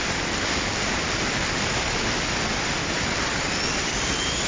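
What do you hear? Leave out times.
Air rushing over the onboard camera of a Valenta Volcano R/C electric sailplane in flight.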